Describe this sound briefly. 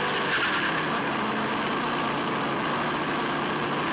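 Simulated V8 engine sound from an ESS-One sound unit played through a speaker on an electric 1/10 scale RC jeep, its pitch rising and falling with the throttle, over a steady high whine.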